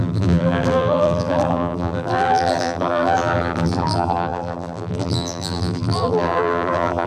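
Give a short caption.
Basketball game in an echoing gym: a ball bouncing on the court, shoes squeaking and players and the bench shouting.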